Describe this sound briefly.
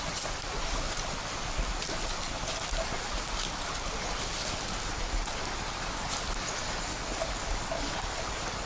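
Open wood fire crackling.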